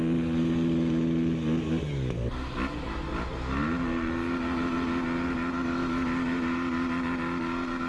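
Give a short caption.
KTM enduro motorcycle engine held at steady high revs under load.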